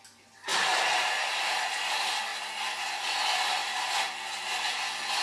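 Thermomix food processor motor running: a steady whirring hum with a broad hiss, starting abruptly about half a second in.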